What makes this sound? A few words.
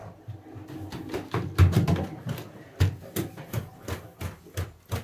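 footsteps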